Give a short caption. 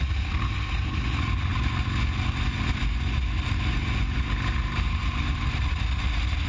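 A motorcycle cruising steadily along the road, with a low, even rumble of wind on the bike-mounted microphone over the running engine.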